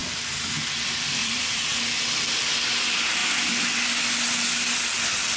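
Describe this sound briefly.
N scale model train running on its track: a steady hiss of small metal wheels rolling on the rails, with a faint motor hum from the die-cast Reading T1 4-8-4 steam locomotive.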